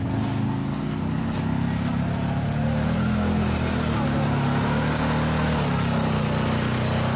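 CFMOTO ZForce 1000 side-by-side's V-twin engine working under load as it climbs a steep, rough grassy slope, its pitch wavering slightly with the throttle.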